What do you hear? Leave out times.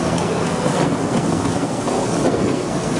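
Nagoya Municipal Subway 3000 series electric train running, heard from the driver's cab: steady running noise with a low hum and a few sharp clicks.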